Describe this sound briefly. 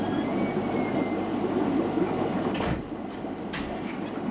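Small internal aquarium moving-bed filter running, its sintered glass media balls packed in tight so they vibrate rather than tumble: a steady churning water noise.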